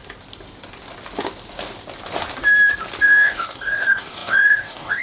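Wrapping paper rustling and tearing, then a run of about six short, loud, high-pitched whistle-like squeals in a row, the last one rising and then falling in pitch.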